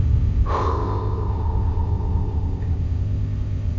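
A man's long breathy exhale, like a sigh, starting suddenly about a second in and fading away over about two seconds.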